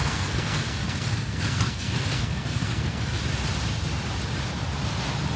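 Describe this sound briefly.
Freight train cars (tank cars, autoracks, covered hoppers) rolling past close by.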